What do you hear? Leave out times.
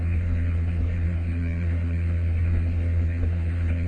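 Ford 555D backhoe's four-cylinder diesel engine idling steadily while the backhoe is worked.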